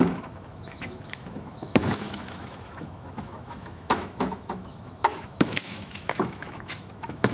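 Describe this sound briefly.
Black plastic packing straps on a large cardboard shipping crate being cut and pulled free. It is a string of irregular sharp snaps and knocks, about ten in all.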